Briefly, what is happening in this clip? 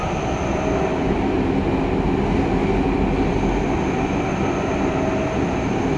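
Tokyo Metro Tozai Line subway train running through a tunnel, heard from inside the car.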